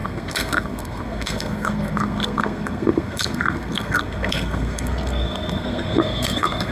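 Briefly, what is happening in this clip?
Someone chewing and crunching dry red clay in the mouth, close to the microphone, with sharp irregular crunches and softer chewing between them.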